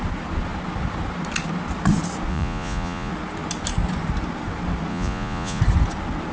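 Small clicks and taps from a hot glue gun and a wooden ice-cream stick being handled on a table, the loudest a single knock about two seconds in, over a steady low hum.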